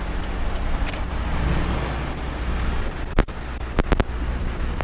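Low, steady rumble of a car driving slowly, heard from the car, with about five sharp knocks or clicks in the last two seconds.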